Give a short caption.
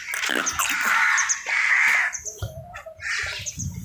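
Water buffalo calf slurping water from a plastic bucket in irregular gulps, with faint bird chirps in the background.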